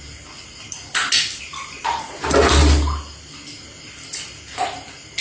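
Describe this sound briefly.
Water splashing and sloshing in a plastic basin as two baby monkeys move about in it.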